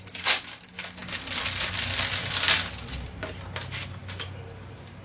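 Plastic-and-card retail packaging crinkling and tearing as it is pulled open by hand, in several rustling bursts over the first three seconds, then dying down to faint handling.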